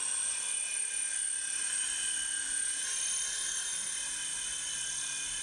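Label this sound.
toy helicopter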